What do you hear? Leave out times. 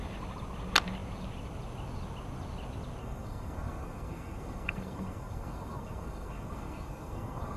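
A few sharp clicks from a baitcasting reel being handled during a cast.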